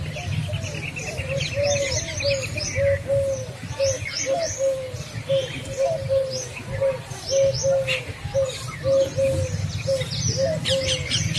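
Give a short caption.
Small birds chirping in quick, high, falling trills.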